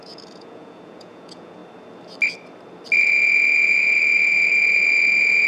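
Multimeter continuity beeper: a brief chirp about two and a half seconds in, then a steady high beep held for nearly three seconds as the probe touches the tip of a 3.5 mm headphone plug. The beep means the tip is connected through to the clipped wire, the left channel. A few faint clicks of the probes come before it.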